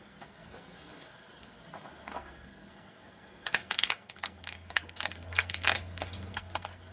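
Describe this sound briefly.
A car tyre crushing brittle objects, a plastic toy pistol among them: three bursts of sharp cracking and snapping, over the low steady running of the car's engine.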